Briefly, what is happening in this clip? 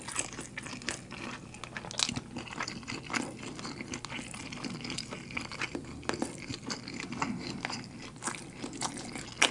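Close-miked eating sounds: biting into and chewing a galbi-sauce glazed grilled chicken drumstick, a steady run of many small mouth clicks and smacks.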